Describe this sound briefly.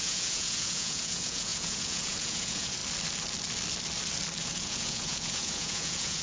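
Kubota SVL compact track loader's diesel engine running steadily while crushed stone pours out of its tipped bucket in a continuous rush.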